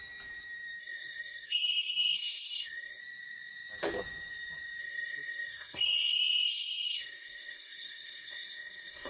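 Forest insects singing a steady, high-pitched drone that twice rises into a louder, higher buzzing phrase lasting about a second. A few soft knocks sound underneath.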